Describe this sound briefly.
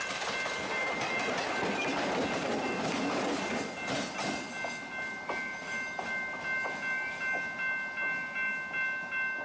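Passenger train passing close by, its wheels clattering over the rail joints.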